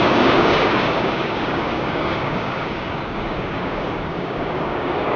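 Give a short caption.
Boeing 777F freighter's twin GE90 turbofan engines passing low on final approach.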